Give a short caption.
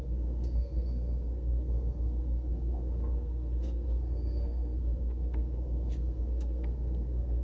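Steady low hum of room noise, with a few faint ticks and light scratches of a gel pen writing on a paper planner sticker.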